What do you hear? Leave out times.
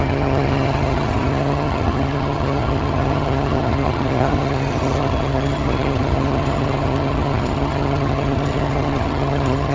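Small excavator's diesel engine running at a steady idle, a low even hum, with its exhaust passing through a diesel particulate filter.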